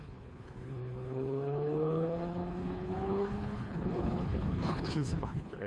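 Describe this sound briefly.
Yamaha R6's 600 cc inline-four engine under way.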